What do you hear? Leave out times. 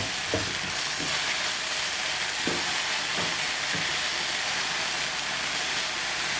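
Corn tortillas soaked in birria broth sizzling on a hot flat griddle, a steady frying hiss.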